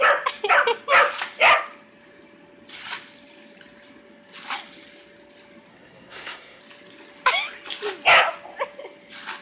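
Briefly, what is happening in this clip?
Dog barking in bursts.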